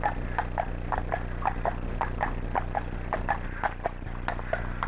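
Friesian horse's hooves striking a wet tarmac lane at a fast trot: a brisk, even clip-clop of about four hoofbeats a second.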